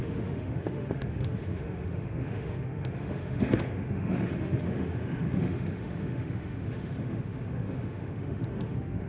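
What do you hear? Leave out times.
Steady running noise heard from inside an electric commuter train moving at speed: a constant low rumble of wheels on rail.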